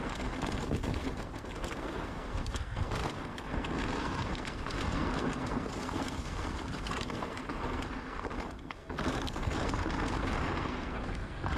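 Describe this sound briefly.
Mountain bike tearing down a rough downhill track, heard from a camera on the rider or bike: heavy wind buffeting on the microphone over tyres rolling on dirt and rock, with the bike rattling and knocking over bumps.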